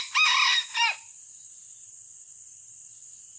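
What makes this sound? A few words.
rooster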